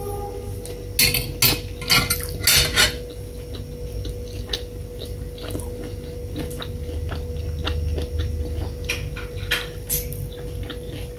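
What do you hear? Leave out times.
Metal fork and spoon clinking and scraping against a ceramic plate as rice is scooped: scattered sharp clicks.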